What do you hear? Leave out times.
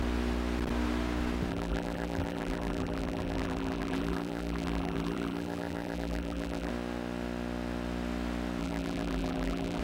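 A loud, steady droning hum made of many evenly spaced pitched tones, carried on the RC crawler's onboard FPV audio feed.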